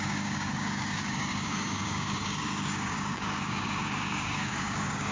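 A large engine idling steadily, with an even low hum that does not change.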